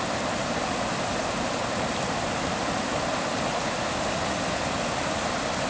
Soundscapes > Nature
Recorded along the Deschutes Rive in Bend, Oregon August 2025 using Iphone XR Memo app.